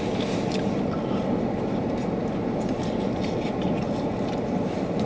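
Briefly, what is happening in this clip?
Steady low hum and hiss inside a car cabin from the idling engine and air-conditioning fan.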